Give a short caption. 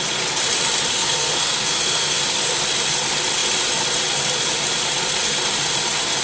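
Commercial food processor motor running steadily, mixing a nut-and-dried-fruit dough while water is drizzled in through the feed tube.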